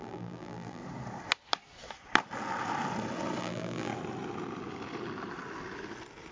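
Skateboard wheels rolling on concrete. About one and a half seconds in, three sharp clacks of the board hitting the ground come in quick succession, the last the loudest, and then the wheels roll on, louder.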